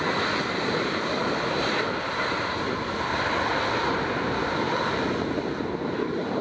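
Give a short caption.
Boeing 767-300 jet engines running loud and steady on the runway.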